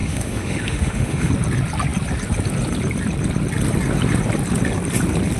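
Wind buffeting the microphone over small waves lapping against a rocky shore, a steady rushing noise with no sharp events.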